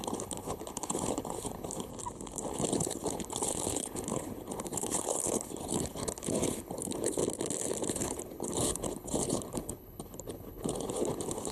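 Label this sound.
plastic bag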